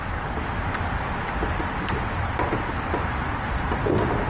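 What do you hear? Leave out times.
A few light clicks and knocks of a Kenmore 148.12070 sewing machine head shifting against its wooden cabinet as it is worked down onto the hinge pins.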